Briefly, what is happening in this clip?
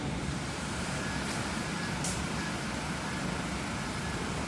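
Steady low rumble of idling railway machinery at a station platform.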